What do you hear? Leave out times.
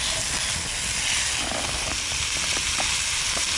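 Diced bacon and butter frying in a black frying pan over an open wood fire: a quiet, steady sizzle with a few small pops.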